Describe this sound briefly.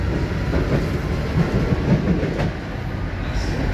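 Moderus Alfa low-floor tram running along the track.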